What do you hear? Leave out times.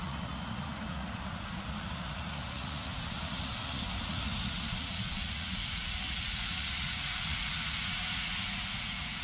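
Boeing 737 airliner's twin jet engines running as it rolls on the ground: a steady rushing whine, strongest in the high range, swelling gently.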